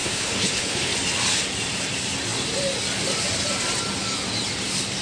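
Steady outdoor background hiss, with a few faint, brief tones near the middle.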